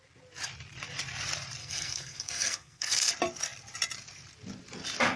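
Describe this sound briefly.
Spinach stems being cut and snapped against a bonti's fixed curved blade, in scattered sharp cuts with leaves rustling between them.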